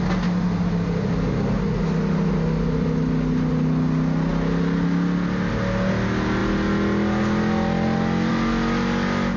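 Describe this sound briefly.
Limited Late Model race car's V8 engine, heard from inside the cockpit at racing speed, running loud and continuously. Its note climbs and drops again and again as the car accelerates and eases off through each lap of the oval.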